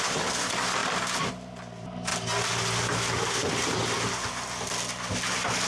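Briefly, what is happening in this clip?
A machine's engine running steadily under repeated bursts of wood cracking, splintering and crashing as a wooden shed is broken up and torn down.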